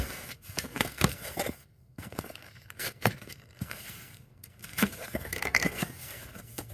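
Utility knife slitting packing tape along a cardboard box, then the cardboard flaps pulled open and handled, with irregular scrapes, clicks and rustles.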